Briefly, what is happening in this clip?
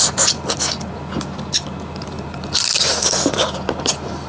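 Cooked blue crab being eaten by hand: the shell cracked and picked apart, with chewing and biting. Irregular sharp crackles and clicks.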